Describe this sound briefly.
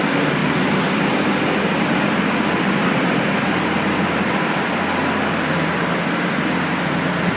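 Heavy rain pouring steadily onto the station platform and its canopy roof, an even rushing downpour.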